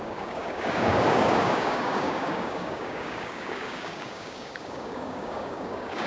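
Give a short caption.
Light waves washing onto a pebble beach.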